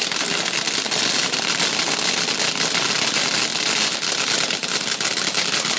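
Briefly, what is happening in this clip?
FN108 Fire Boxes ground fountain fireworks, several burning at once: a loud, steady hissing spray of sparks thick with fast crackling pops.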